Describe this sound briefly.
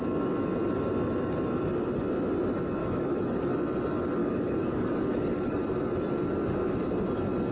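Jet airliner's underwing turbofan engines at takeoff thrust, heard from inside the cabin: a loud, steady roar with a high whine held at constant pitch through the takeoff roll and lift-off.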